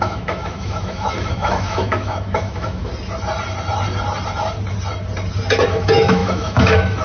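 Wooden spatula scraping and tapping around a non-stick frying pan as ghee and flour are stirred together over a low flame, the start of a roux for white sauce. There is a sharper knock about six and a half seconds in.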